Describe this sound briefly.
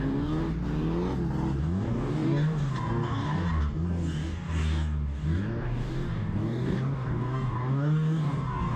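Nissan Silvia S13's engine revving up and down again and again as the car is drifted, heard from inside the cabin, with the tyres squealing through the slides.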